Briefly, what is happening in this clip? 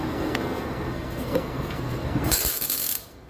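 Wire-feed welder arc crackling and sizzling as it welds a steel exhaust pipe joint overhead.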